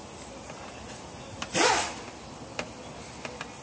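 A single short rasping scrape about halfway through, from a metal dent-repair rod moving against the inside of a car's steel deck lid, with a couple of faint ticks after it.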